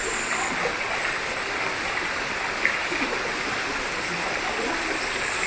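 Steady rushing of a mountain stream, with a faint steady high-pitched whine above it.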